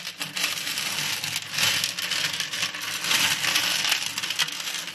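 Small polished decorative pebbles being spread by hand across the dry bottom of an aquarium tank. The stones click and grind against each other in a continuous clatter that swells and eases as the hands sweep through them.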